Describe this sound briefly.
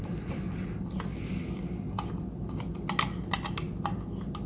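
Screwdriver turning a terminal screw on a plastic wall switch by hand: small clicks and scrapes of the tip and the switch body being handled.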